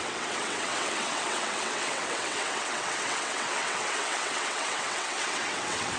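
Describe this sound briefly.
Water pouring out of the ends of pool water slides and splashing into the pool, a steady rushing.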